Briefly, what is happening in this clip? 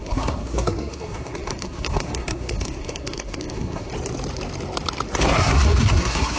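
A flock of feral pigeons cooing and fluttering.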